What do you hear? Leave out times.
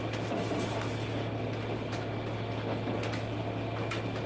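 Setsugekka ET122 diesel railcar running along the line, seen from the cab: a steady low engine drone.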